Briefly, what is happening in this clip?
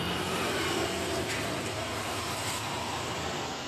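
Steady road traffic noise: a motor vehicle running on the road.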